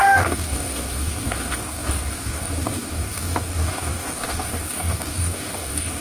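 A short animal call in the first half second, then faint scattered ticks over a steady low hum.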